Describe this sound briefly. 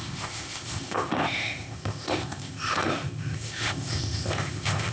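Metal spoon stirring and scraping dough in a plastic tray, working blue water colour into homemade flour play dough, with irregular clicks and taps of the spoon against the tray.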